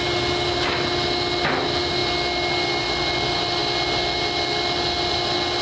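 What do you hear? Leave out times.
Delta table saw ripping rough-sawn one-inch boards, the blade cutting through wood over the steady run of a dust collector.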